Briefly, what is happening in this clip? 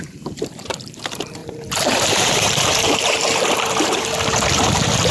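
Wind on the microphone and water noise out on open water. The noise drops for a moment, with a few small knocks.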